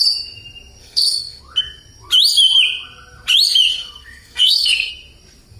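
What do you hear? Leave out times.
White-rumped shama singing: quick runs of loud whistled phrases falling in pitch.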